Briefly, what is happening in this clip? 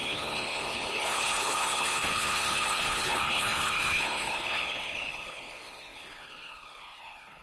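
Table saw starting up and running.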